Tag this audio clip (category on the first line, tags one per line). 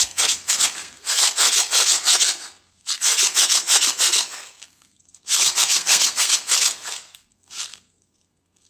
Sound effects > Human sounds and actions
rattling
pieces
sprinkles
shaking